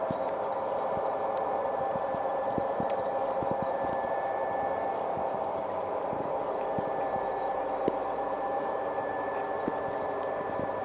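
Steady, even hum of running factory machinery, made of several held tones, with a few faint ticks and knocks scattered through.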